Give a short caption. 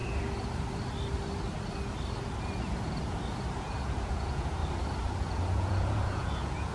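A cricket chirping steadily, a faint high chirp repeated at even spacing, over a low, fluctuating rumble, with a few scattered bird chirps.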